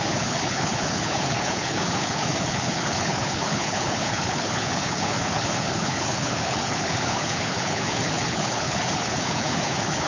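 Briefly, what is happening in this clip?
Water rushing steadily over a small weir on a creek, a continuous even roar.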